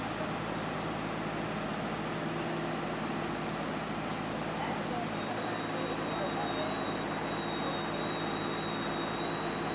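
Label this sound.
fire engine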